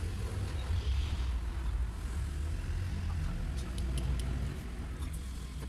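A few light metallic clicks and taps from hands and tools working around an engine's exposed timing-belt sprockets, over a steady low rumble.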